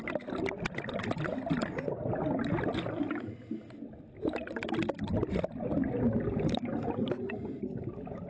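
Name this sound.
scuba bubbles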